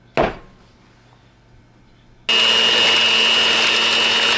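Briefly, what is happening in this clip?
Electric hand mixer whipping cream in a bowl.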